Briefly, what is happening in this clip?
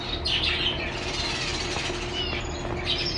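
Several small cage finches chirping continuously in overlapping high twitters, with a few sharp clicks scattered through.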